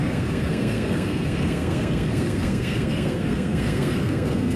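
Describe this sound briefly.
A long freight train of rail tank wagons passing close by: a steady rolling noise of steel wheels on the rails, with occasional clicks.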